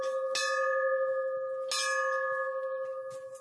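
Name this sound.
bell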